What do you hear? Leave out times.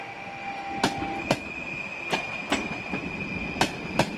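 Stadler Flirt electric multiple unit rolling through the station, its wheels clicking rapidly and unevenly over rail joints and points.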